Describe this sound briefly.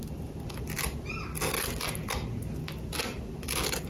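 A series of short clicks and knocks from kitchen utensils and dishes being handled, about nine in all, spaced irregularly.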